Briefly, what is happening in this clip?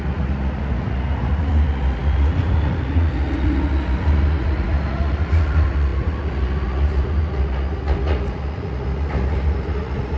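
MTR M-Train electric multiple unit pulling out of a station.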